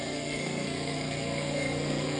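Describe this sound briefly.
Impact wrench run in a series of short bursts, about six, tightening a car wheel's lug nuts.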